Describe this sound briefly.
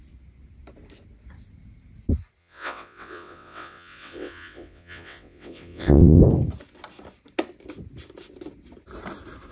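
Hands handling miniature dollhouse kitchen parts: small clicks and scrapes of tiny wire S-hooks on a hanging rod and of plastic fittings, with light rustling as a thin card backsplash panel is fitted.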